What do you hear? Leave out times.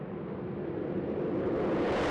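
Jet aircraft taking off in a run of edited takes.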